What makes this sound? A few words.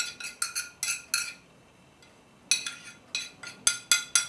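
spoon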